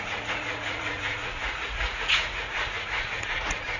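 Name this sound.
engine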